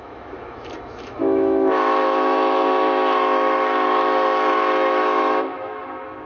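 Multi-chime air horn on the lead diesel locomotive, a Clinchfield F7, sounding one long blast of about four seconds, starting about one and a half seconds in. A lower note sounds first and the full chord joins a moment later; the blast cuts off near the end. The train's running rumble goes on before and after.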